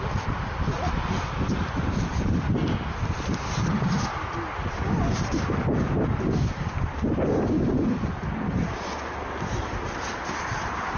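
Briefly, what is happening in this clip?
Wind rumbling on the microphone, with scattered footsteps and knocks on snow-dusted perforated metal playground steps.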